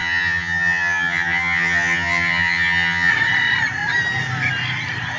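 A continuous chorus of many birds calling at once, a dense tangle of overlapping chirps.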